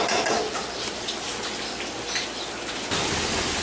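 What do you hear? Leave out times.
Chopped onion and garlic sizzling in oil in a wok.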